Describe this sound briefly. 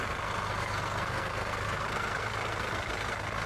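Engine of the machine working the tree transplanter, running steadily.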